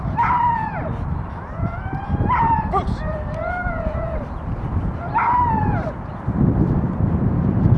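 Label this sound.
dog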